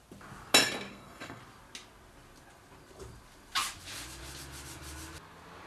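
A hand scraper scraping dried spray paint off a bus window's glass, slicked with vegetable oil, in a quick run of short scratchy strokes about three and a half seconds in. Before that, a single sharp knock about half a second in is the loudest sound.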